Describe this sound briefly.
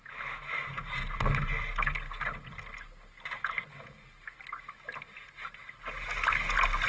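Laser sailing dinghy heard from its bow deck.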